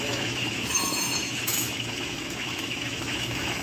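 Battered chicken strips deep-frying in hot oil in a steel wok, a steady sizzle.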